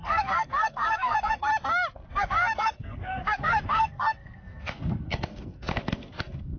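Snow geese calling in a rapid chorus of high, yelping honks, then a volley of about ten shotgun shots in quick succession from several hunters firing at the incoming flock, starting about four and a half seconds in.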